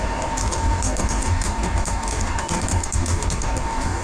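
Computer keyboard being typed on: quick, irregular key clicks, thinning out near the end.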